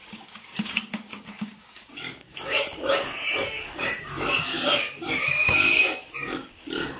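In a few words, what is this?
animal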